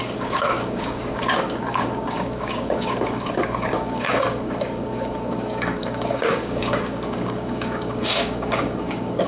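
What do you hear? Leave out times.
XL American Bully eating a raw meal from a stainless steel bowl in a wire stand: wet licking, chewing and smacking, with scattered clicks of teeth and bone against the metal.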